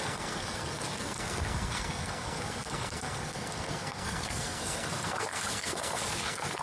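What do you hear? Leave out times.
Water splashing and sloshing in a shallow muddy trickle as hands grab at catfish, with scattered sharp clicks over a steady hiss.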